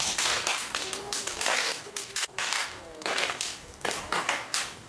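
Large bonfire burning, with loud sharp cracks and pops from the burning wood coming irregularly, often several in quick succession.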